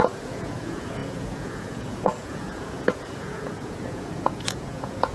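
A handful of sharp, separate clicks over a quiet background. The loudest comes just after the start, two more follow a couple of seconds apart, and fainter ones come near the end.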